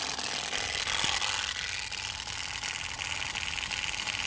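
Turbospoke bicycle exhaust buzzing as the bike is ridden: the motor card flaps against the turning spokes and the exhaust pipe carries it out as a fast, steady, motorbike-like rattle.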